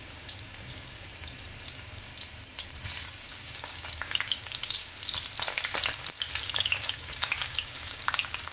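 Sliced onions sizzling in hot olive oil in a nonstick pan, with many small pops; the sizzle grows busier about three or four seconds in as more onion goes into the oil.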